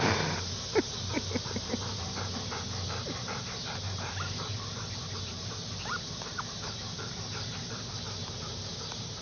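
Cardigan Welsh Corgi puppies yipping and squealing as they play. There is a quick cluster of short, high yips in the first two seconds and a couple more about six seconds in, over a steady high hiss.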